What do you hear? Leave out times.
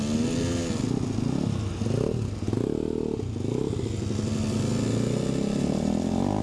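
Dirt bike engine heard from the rider's seat, revving up and dropping back several times.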